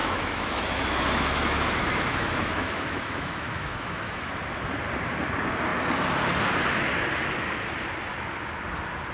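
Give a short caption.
Cars driving over the level crossing one after another, each one's tyre and engine noise swelling as it nears and fading as it goes.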